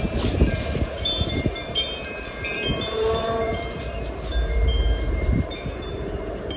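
Wind chimes ringing, scattered clear tones at several pitches, over a low rumble of wind on the microphone that swells about halfway through.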